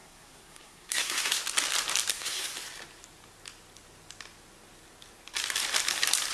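Plastic bag of shredded cheese crinkling in two bursts of about two seconds each as handfuls of cheese are pulled out and sprinkled over the pan.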